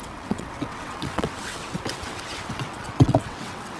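Footsteps on wooden decking: scattered hollow knocks on the boards, with a louder cluster of knocks a little after three seconds in.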